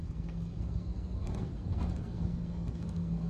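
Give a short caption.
Car running at road speed, heard from inside the cabin: a steady low rumble of engine and tyres with a humming tone and a few light rattles.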